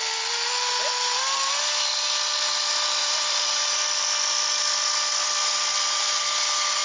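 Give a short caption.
Makita DUC400 36 V (18 V x2) brushless cordless chainsaw running with a high motor whine, drawing about 14 to 18 A, which means it is cutting through a softwood 4x4 post.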